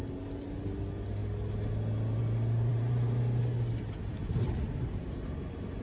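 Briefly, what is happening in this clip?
BMW Z3 engine and road rumble heard from inside the cabin while driving.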